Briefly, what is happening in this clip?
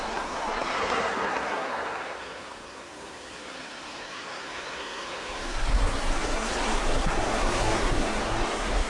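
Sea surf: waves breaking and washing in.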